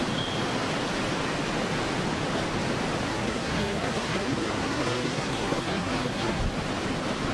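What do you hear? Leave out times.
Loud, steady rushing noise of storm wind and water, unbroken throughout.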